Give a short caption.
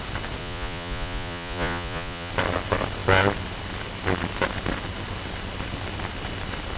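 Loud steady hiss from a poor-quality microphone, with a few brief, muffled voice fragments under it.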